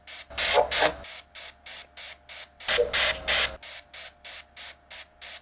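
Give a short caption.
XParanormal VR-Ghostbox software ghost box sweeping.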